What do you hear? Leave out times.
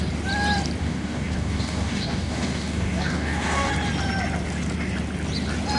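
A flock of domestic ducks and geese on a pond calling, with short quacks and honks scattered through, over a steady low hum.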